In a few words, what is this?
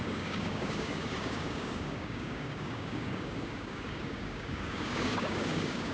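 waves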